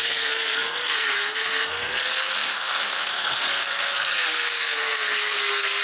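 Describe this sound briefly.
Hyper Tough angle grinder with a 36-grit flat sanding disc on a backing pad, running steadily while it sands bark off a bone-dry arbutus stick: a motor whine over a scratchy grinding noise. The whine dips in pitch when the disc is pressed into the wood and rises again when it eases off.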